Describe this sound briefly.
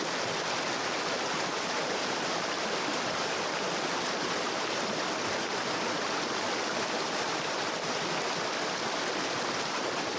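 Shallow river running over rocks and gravel: a steady, even rush of flowing water.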